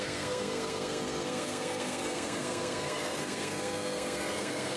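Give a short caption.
A machine running steadily with a constant, even hum, and no hammer blows.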